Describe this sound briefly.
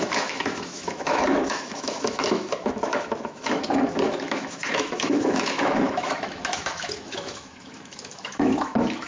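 Tap water running into a ceramic sink while hard plastic toy parts knock and clatter in the basin and are scrubbed with a brush. Separate knocks come first.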